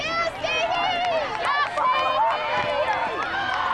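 Several high-pitched voices shouting and talking over one another. The loudest calls come about halfway through.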